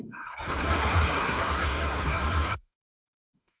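Rushing whitewater of Lava Falls rapid on the Colorado River, heard close from a tule reed raft riding through it, with a steady low rumble. It cuts off suddenly about three quarters of the way through, leaving silence.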